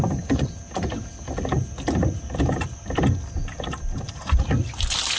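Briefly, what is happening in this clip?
Plastic housing of a GE whole-house water filter being unscrewed and lifted off, with repeated small plastic knocks and scrapes.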